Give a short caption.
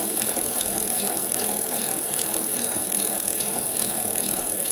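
Bicycle freewheel ticking as the wheel coasts.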